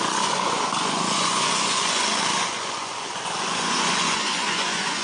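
Young macaque crying, a wavering cry loudest over the first two and a half seconds, then fainter.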